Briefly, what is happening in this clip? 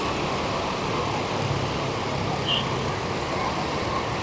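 Steady city street traffic noise: a mix of engines running with tyre noise and a low engine hum throughout.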